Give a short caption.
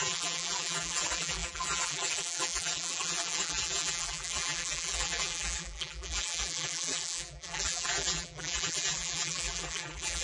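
Aluminium foil crinkling and crackling in irregular bursts as it is pressed and crimped around the rim of a foil tray.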